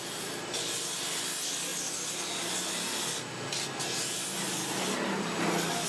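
Bent wooden net-frame strip pressed against the spinning sanding drum of an electric motor, making a steady abrasive hiss over a faint motor hum. The hiss thins briefly twice in the second half.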